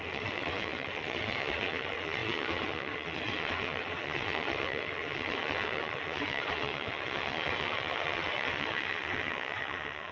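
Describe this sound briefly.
WDP4D diesel locomotive (16-cylinder EMD two-stroke) approaching and passing at speed.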